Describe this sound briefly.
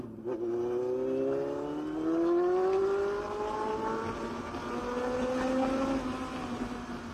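Sport motorcycle engine pulling hard.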